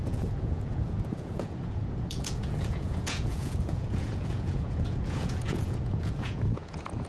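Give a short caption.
A cardboard box being opened and its contents handled on a metal table: flaps scraping and rustling.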